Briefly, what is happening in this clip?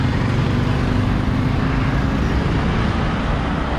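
Steady road traffic on a busy city boulevard: cars and buses going by in a continuous wash of tyre noise and engine hum.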